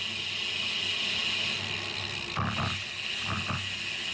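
Riding noise from a road bicycle: a steady rush of wind on the action camera's microphone with tyre noise on concrete, and two brief bumps in the middle.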